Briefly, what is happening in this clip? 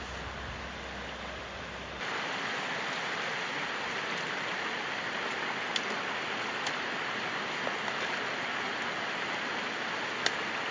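Steady rushing noise of running water.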